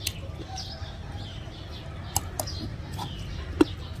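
A metal spoon clicks sharply against a ceramic bowl a few times, the loudest near the end, as a young-mango salad is eaten and chewed. Faint bird calls sound in the background.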